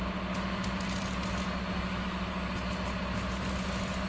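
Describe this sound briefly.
Cumbres & Toltec diesel locomotive No. 19 running steadily as it moves slowly along the yard track: a constant engine drone with a strong hum and an even low throb.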